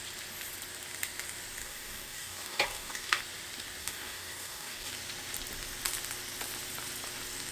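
Oil sizzling faintly on a heated electric hot plate as filled gyoza wrappers are laid on it, with a few light clicks, the clearest about two and a half and three seconds in.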